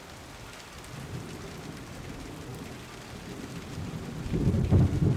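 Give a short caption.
Rain-and-thunder ambience.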